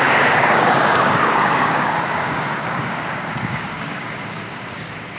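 A vehicle going by on the road: tyre and road noise, loudest at the start and fading away over about four seconds.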